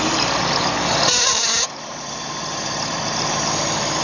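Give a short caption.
A small 1/3 hp belt sander run off a 2000-watt inverter generator: a steady motor and belt hum, with a loud sanding hiss in long stretches and short breaks as a piece of plywood is pressed against the moving belt. An engine hum runs beneath.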